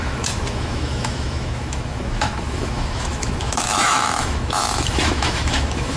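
Plastic wire ties being pulled through their ratchet heads on a kneepad's insert and frame: faint scattered clicks, with a short rasping zip about halfway through and a few sharper clicks after it.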